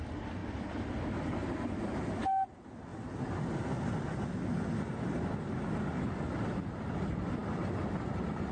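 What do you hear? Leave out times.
Polish Ol49 steam locomotive and its train of vintage coaches passing close by.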